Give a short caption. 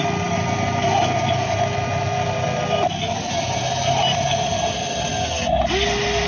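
Motors of a remote-controlled Kobelco SK200 model excavator whining as it works its boom and arm.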